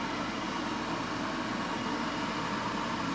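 Steady, even rushing noise of a kitchen exhaust fan running, with no distinct knocks or clatter.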